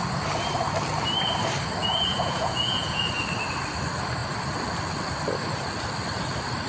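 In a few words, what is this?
insects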